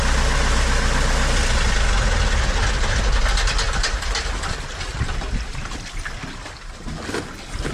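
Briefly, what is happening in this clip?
Piper PA-18 Super Cub floatplane's engine and propeller running at low taxi power, the pitch stepping up and down a few times as the throttle is worked.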